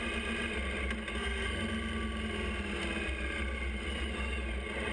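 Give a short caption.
Motorcycle engine of a sidecar outfit running at road speed, its note rising and falling gently as the speed changes, over steady wind and road noise.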